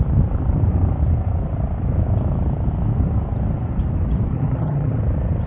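Airbus Helicopters H145 in flight: a steady, dense rotor rumble with a faint wavering turbine and Fenestron tail-rotor whine above it.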